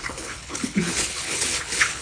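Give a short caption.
Close-up eating sounds: wet chewing, smacking and slurping of cooked octopus tentacles, a steady run of irregular small clicks and smacks.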